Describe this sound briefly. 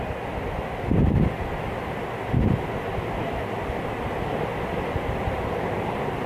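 Handling noise from plastic weaving wire and a half-woven plastic-wire basket being worked by hand.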